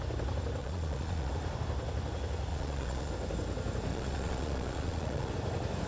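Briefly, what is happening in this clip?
RAF Chinook tandem-rotor helicopter lifting off and climbing away.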